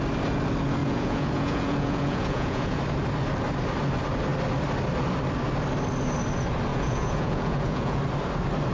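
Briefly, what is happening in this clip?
BMW E28's M50B25 2.5-litre inline-six engine pulling hard, heard from inside the cabin.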